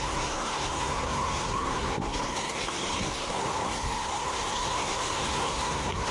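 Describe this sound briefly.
Mountain bike rolling downhill on a dry, leaf-covered dirt trail: a steady hiss of tyres over leaves and dirt, with a mid-pitched whirr through much of the ride and a few sharp knocks as the bike goes over bumps.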